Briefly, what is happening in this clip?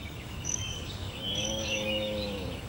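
Farmland ambience.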